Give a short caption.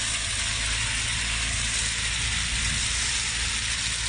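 Tractor-operated sugarcane leaf remover at work in a cane row.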